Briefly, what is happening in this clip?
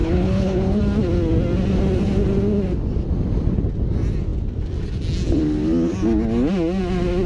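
KTM 125cc two-stroke motocross engine ridden hard, its note climbing and falling sharply as the throttle is worked.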